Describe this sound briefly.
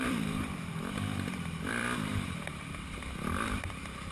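Dirt bike engine revving up and down over and over as the throttle is worked through a tight trail, with frequent knocks and clatter from the bike over rough ground.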